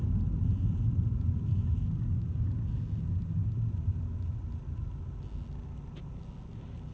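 Low road and engine rumble heard from inside a moving car, dying down over the last few seconds as the car slows to a stop in traffic.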